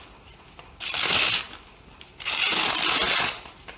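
Freshly sharpened serrated knife slicing through hand-held magazine paper as a sharpness test: two papery swishing cuts, a short one about a second in and a longer one from about two and a half seconds.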